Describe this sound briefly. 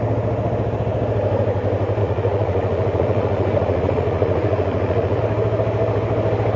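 Yamaha R3 motorcycle's parallel-twin engine running at low, steady revs as the bike rolls slowly.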